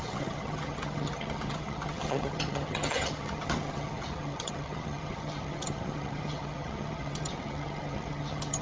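A few scattered computer keyboard clicks, the loudest about three seconds in, over a steady low hum.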